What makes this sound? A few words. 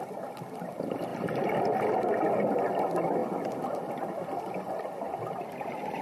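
scuba bubbles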